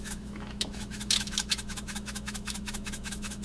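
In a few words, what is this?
spice grinder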